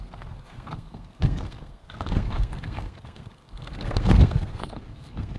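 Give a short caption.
Mountain bike clattering over a rough, stony off-road trail: irregular knocks and rattles from the tyres and frame, with wind buffeting the microphone.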